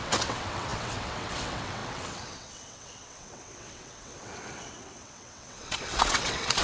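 Footsteps on a leaf-littered dirt trail. Then, for about three seconds, a quieter stretch where an insect calls in short high pulses about twice a second. The footsteps pick up again near the end.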